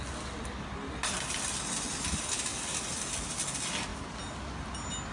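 Worksite ambience on an open rooftop: a steady low rumble with a higher hiss, and a few light knocks and clinks.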